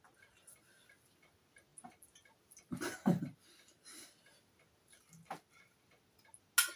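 Knife and fork clinking and scraping on a china dinner plate as food is cut, in light irregular clicks, with a louder clatter about three seconds in and a sharp click near the end.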